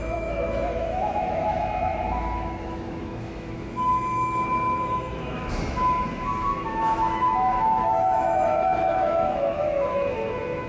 berlin: u-bahnhof schönleinstraße - flute player
never heard the flute player here before.